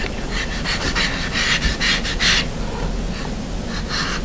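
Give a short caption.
Sandpaper on a sanding block rubbing across a stack of small balsa wood pieces by hand, in quick back-and-forth strokes that come in bursts, evening out the parts' edges.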